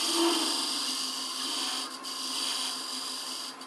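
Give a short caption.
Parting tool cutting into a spinning wooden box blank on a wood lathe to form a tenon.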